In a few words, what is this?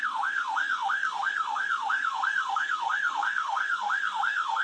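weather radio alarm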